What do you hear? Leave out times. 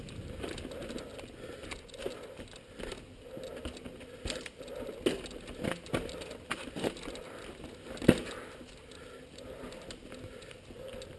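Mountain bike ridden fast over a rocky, leaf-covered dirt trail: steady tyre and trail noise with frequent clicks, rattles and knocks from the bike going over rocks and roots.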